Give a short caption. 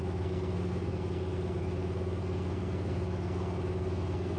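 BluePrint 355 small-block Chevy V8 with a Comp Cams XE274H camshaft running at a steady, unchanging speed during its camshaft break-in. It is loud through a makeshift open exhaust not yet connected to the side pipes.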